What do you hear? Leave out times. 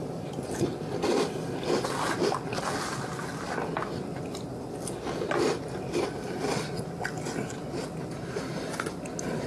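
A person chewing a mouthful of cocoa-and-cookie cereal in milk, with soft, irregular crunches.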